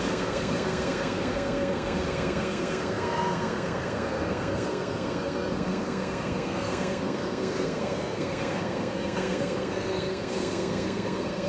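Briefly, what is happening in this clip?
Freight train of tank cars rolling past at close range: a steady, loud rumble of steel wheels on the rails, with thin steady ringing tones held over it.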